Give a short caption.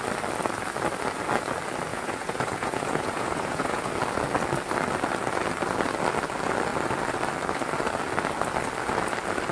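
Heavy rain falling steadily, a dense hiss of countless drop impacts that holds at the same level throughout.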